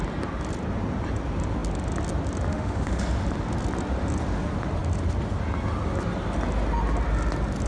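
Outdoor urban ambience: a steady low rumble, a little louder about six and a half seconds in, with scattered faint clicks of footsteps on stone paving.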